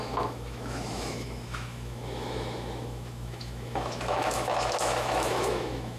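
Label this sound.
pouring water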